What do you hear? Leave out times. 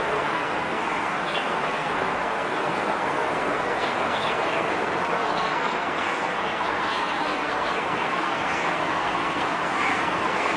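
A steady, even wash of distant diesel locomotive and outdoor noise as an EMD GT18LA-2 diesel-electric locomotive approaches a long way off hauling a passenger train, with short bird chirps scattered over it.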